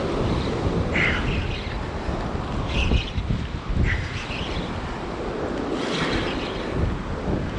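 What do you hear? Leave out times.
Wind buffeting the microphone over surf breaking and washing up the beach, the wash swelling louder a few times.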